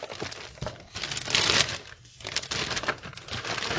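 Thin plastic shopping bag rustling and crinkling as it is handled and rummaged through, in irregular bursts with a short lull about two seconds in.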